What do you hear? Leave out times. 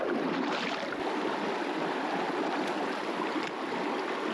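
Bare feet wading through a shallow, gravel-bottomed creek.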